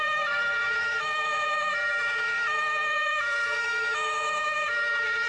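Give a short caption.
German two-tone sirens of several approaching fire service vehicles, high and low tones alternating steadily, with more than one siren sounding out of step with the others.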